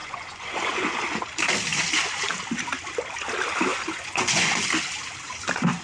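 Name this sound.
water splash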